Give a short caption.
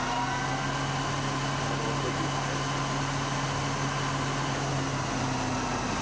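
1966 LeBlond 1610 Servo Shift heavy-duty engine lathe running its spindle up into the upper speed range.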